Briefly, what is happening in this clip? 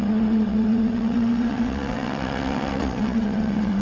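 Ford Fiesta R2 rally car's engine heard from inside the cabin.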